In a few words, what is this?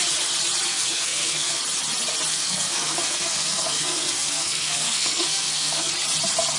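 faucet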